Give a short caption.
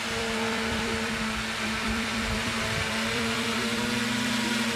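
Homemade cardboard multirotor's DYS D3530 brushless motors spinning 10-inch propellers in flight: a steady electric buzz with a held pitch that slowly grows louder as the craft comes closer.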